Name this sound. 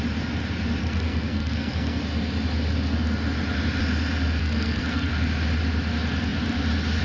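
train horn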